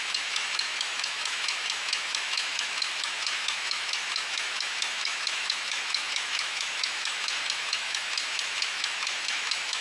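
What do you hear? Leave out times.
Clockwork gear mechanism of a wind-up mechanical kitchen timer ticking faintly, in a quick, even rhythm as it counts down.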